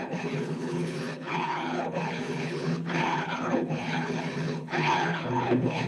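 A long levelling tool is pushed back and forth over a guitar's stainless steel frets, levelling them. It makes a rasping, scraping noise in repeated strokes.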